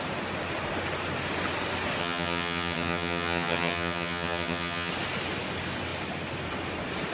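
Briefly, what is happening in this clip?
Small ocean waves breaking and washing up onto a sandy beach.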